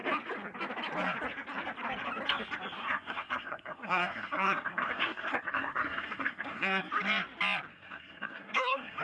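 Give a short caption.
A flock of domestic ducks quacking steadily all together.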